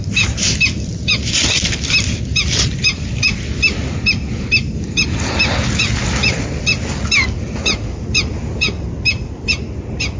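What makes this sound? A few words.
chirping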